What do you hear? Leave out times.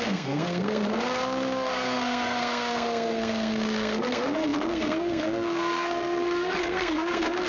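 Honda CBR600RR inline-four with a Hindle aftermarket exhaust idling.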